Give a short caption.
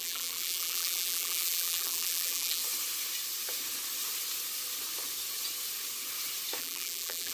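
Chopped tomatoes and onions sizzling in hot oil in an aluminium pot while being stirred with a wooden spoon, a steady frying hiss.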